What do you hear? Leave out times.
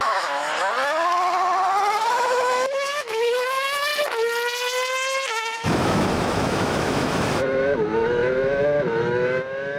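Race cars launching and passing in a string of short cuts. A Red Bull RB8 Formula 1 car's 2.4-litre V8 screams up in pitch and drops back at each quick upshift, alternating with bursts of loud rushing noise.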